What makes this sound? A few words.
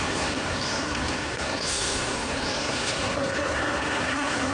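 insect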